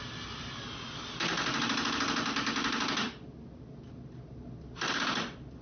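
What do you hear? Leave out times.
Power drill/driver driving screws into wooden boards in several bursts, each a rapid, even rattle.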